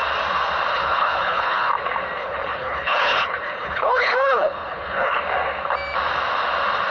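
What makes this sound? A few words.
CB radio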